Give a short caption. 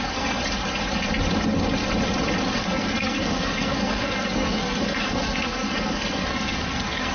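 Steady rain pouring down, with water running and splashing.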